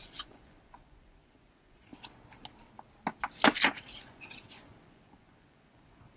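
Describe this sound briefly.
An old paper first-aid pamphlet being opened and unfolded by gloved hands.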